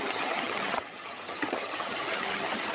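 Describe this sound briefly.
Steady rainfall, an even hiss, with scattered sharp ticks of drops striking close by. It breaks off abruptly several times and builds back up.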